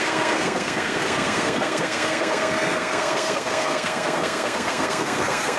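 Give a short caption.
Chepe passenger train running on the rails, its wheels rumbling and clacking steadily.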